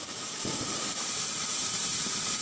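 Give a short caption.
Ground fountain firework (a flower pot) hissing steadily as it sprays sparks.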